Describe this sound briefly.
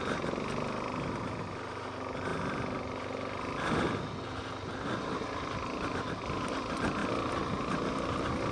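Suzuki DR-Z400S single-cylinder four-stroke dual-sport engine running steadily at low speed on a rocky dirt trail descent.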